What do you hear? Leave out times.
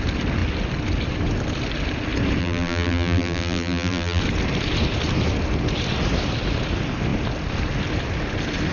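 Wind buffeting the microphone of a GoPro action camera on a moving mountain bike, a loud steady rush with tyre rumble underneath.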